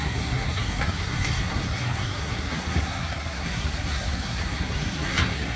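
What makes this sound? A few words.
engine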